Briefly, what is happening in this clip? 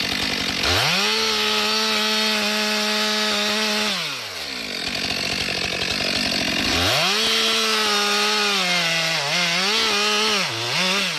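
Stihl MS 462 C chainsaw, a 72 cc two-stroke, cutting through a log.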